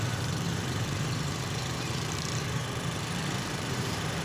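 A steady, even engine drone from idling motor traffic, a low hum with street noise over it.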